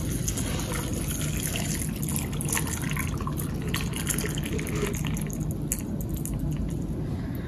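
Shaken cocktail being strained from a stainless steel shaking tin over ice into a tall Collins glass: a faint steady trickle of pouring liquid with light clicks and drips.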